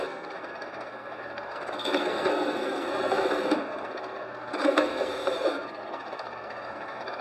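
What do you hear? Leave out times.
Delta Rockwell 15-120 ram-type radial drill press running steadily while a chamfering cutter is fed into wheel-spacer holes one after another.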